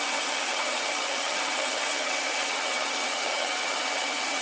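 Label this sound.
fan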